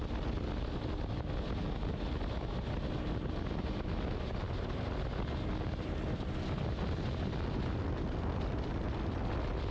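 Steady wind rush and road noise on a helmet-mounted action camera while riding a motorcycle.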